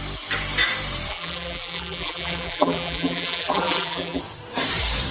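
Onion, tomato and ground tomato-onion paste frying in oil in an aluminium kadai, a steady sizzle, with a metal spatula scraping against the pan as it is stirred in the second half.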